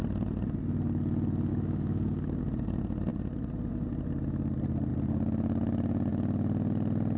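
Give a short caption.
Triumph Scrambler 1200 XC's 1200 cc parallel-twin engine running on the move, heard raw from the rider's seat. Its note holds steady.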